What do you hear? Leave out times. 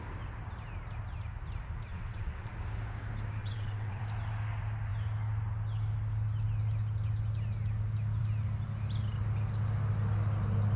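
Songbirds chirping and singing throughout.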